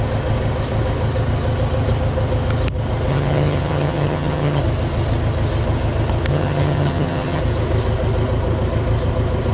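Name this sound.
forklift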